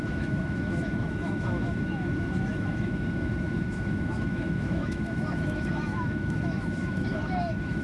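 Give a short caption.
Boeing 737-800 cabin noise during the descent: a steady, dense low rumble of engines and airflow with a constant thin high whine over it, unchanging throughout.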